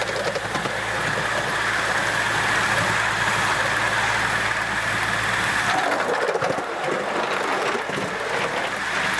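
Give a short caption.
5-inch gauge live steam model of a GWR Hall class locomotive running along a raised track, its exhaust and its wheels on the rails making a steady rushing noise.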